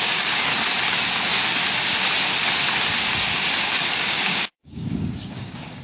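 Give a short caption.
Heavy rain falling as a loud, steady, dense hiss.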